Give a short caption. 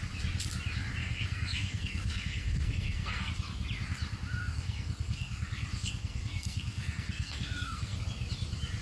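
Birds calling throughout, crows cawing among them, over a few sharp taps of a kitchen knife against a plastic cutting board as radish and carrot are cut.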